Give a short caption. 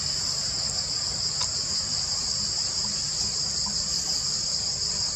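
Steady high-pitched insect chorus buzzing without a break.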